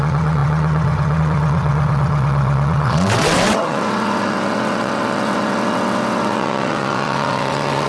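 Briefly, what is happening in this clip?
Detroit Diesel 6-71 two-stroke inline-six diesel running on a test stand.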